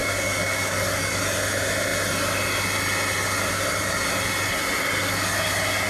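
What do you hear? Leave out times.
Handheld electric heat tool blowing hot air to dry wet spray paint on paper: a steady rush of air over a constant low motor hum, unchanging throughout.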